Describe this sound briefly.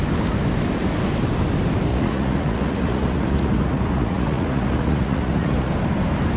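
Steady rush of moving water, with wind on the microphone.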